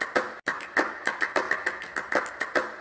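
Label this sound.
clicking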